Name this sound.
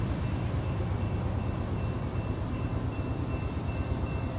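freight train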